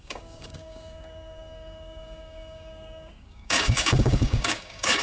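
Honda RS150 motorcycle with its engine bored to 62 mm, started through a Cardinal Racing 32 mm Cutting Standard exhaust with the silencer insert fitted. A faint steady whine lasts about three seconds, then the engine catches and runs loudly, dipping briefly about a second later before picking up again.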